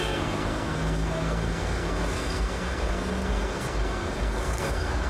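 Street traffic noise: a motor vehicle engine running close by with a deep, steady hum over general city street noise.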